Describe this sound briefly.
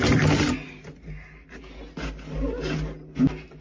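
Frozen food being handled and packed into a freezer.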